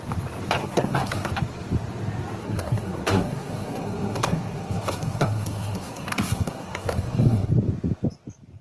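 Hands handling a plastic Polaroid Supercolor Esprit instant camera: irregular clicks and knocks as it is turned and its pop-up flash bar is folded shut. A steady low rumble underneath drops away abruptly near the end.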